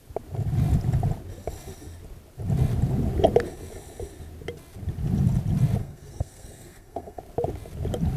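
Scuba diver breathing through a regulator underwater: four bursts of exhaled bubbles about every two and a half seconds, with faint hissing inhalations between them.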